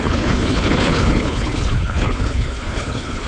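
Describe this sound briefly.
Mountain bike rolling down a dirt singletrack trail: wind rushing over the action camera's microphone, with the tyres and bike rattling over the uneven ground.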